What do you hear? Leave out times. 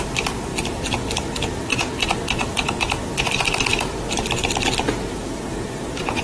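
Lubed silent mechanical keyboard switches (ink Gateron Silent Black and Zilent v2) pressed over and over in quick runs with short pauses, each press a soft, muted clack.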